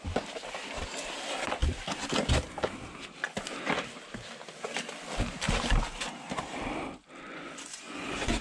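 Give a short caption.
Irregular footsteps, scrapes and knocks on rock and loose ground: a person climbing down into a limestone cave.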